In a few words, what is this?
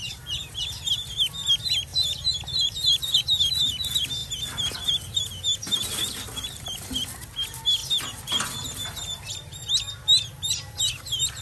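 duckling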